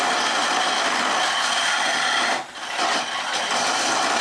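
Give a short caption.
Turning tool cutting the spinning wood of a chisel handle on a treadle lathe.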